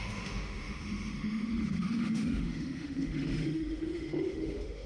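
Water running into a cooking pot. The filling sound rises steadily in pitch as the pot fills.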